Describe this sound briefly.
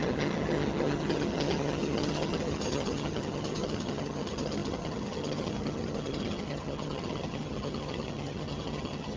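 R188 subway train running on the elevated steel tracks close by.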